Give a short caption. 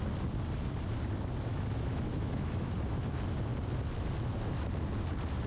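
Strong wind buffeting the microphone.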